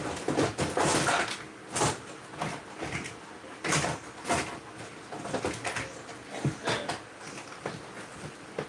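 Irregular knocks, clicks and clatter of objects being handled, the loudest cluster about half a second in and others around one and a half and three and a half seconds in.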